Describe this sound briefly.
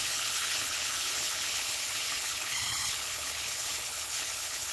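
Sauce sizzling on a hot cast-iron sizzling plate, a steady hiss that slowly fades a little.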